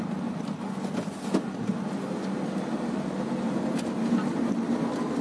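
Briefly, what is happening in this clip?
Inside the cabin of a moving Honda Civic: its engine and road noise run steadily as it drives.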